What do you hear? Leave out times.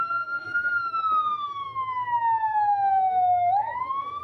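An emergency vehicle's siren on a slow wail: the pitch climbs quickly.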